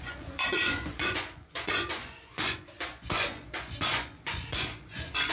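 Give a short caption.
Iron tawa griddles clanking and clinking.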